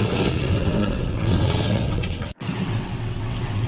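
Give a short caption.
Old Chevrolet pickup truck's engine revving hard as the truck slides across a dirt and grass lot.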